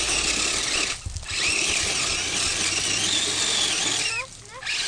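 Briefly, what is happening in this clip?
Formula offroad buggy's engine running hard at high revs, with a loud wavering high-pitched squeal over a low drone.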